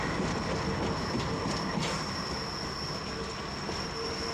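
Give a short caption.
Train rolling past on jointed track.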